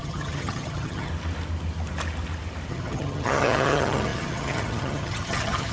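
Killer whale surfacing and exhaling, one breathy whoosh about three and a half seconds in, over a steady low hum.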